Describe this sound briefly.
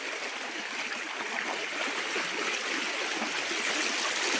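Shallow woodland stream rushing: a steady flow of water.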